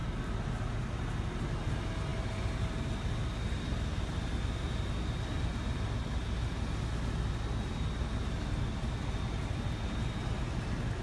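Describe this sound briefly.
Helicopter in flight heard from inside the cabin: a steady, loud drone of rotor and engine, with a thin high whine running above it.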